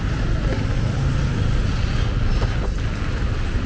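Busy street traffic on a rain-wet road: a steady rumble of engines with tyres hissing through the water, in light rain.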